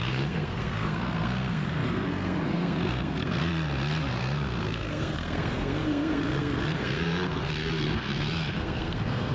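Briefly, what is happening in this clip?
A 2009 Yamaha YZ450F single-cylinder four-stroke engine driving a grass kart at racing speed, heard from onboard; the revs rise and fall repeatedly as it accelerates and backs off through the corners and down the straight.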